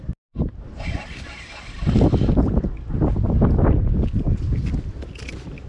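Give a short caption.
A fish being reeled in and landed from a plastic kayak: a spinning reel cranking, splashing at the surface, and knocks and rubbing on the hull, with wind buffeting the microphone.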